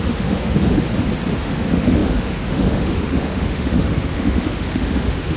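Steady rain with a low rolling rumble of thunder that slowly dies away.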